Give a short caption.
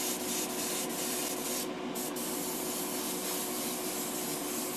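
A small spray gun hissing steadily as it sprays paint onto the model body.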